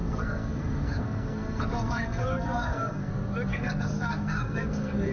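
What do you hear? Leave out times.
Ferrari 458 Spider's V8 engine heard from inside the cabin while driving, a steady running note that rises in pitch in places as the car picks up speed. Voices talk over it.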